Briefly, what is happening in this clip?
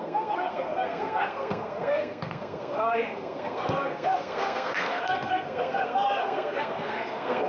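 Footballers' shouts and calls ringing around an empty stadium during open play.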